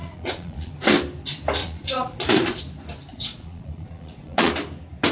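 A plastic water bottle being flipped and landing on the bathtub rim, giving several sharp knocks and thuds spread across a few seconds.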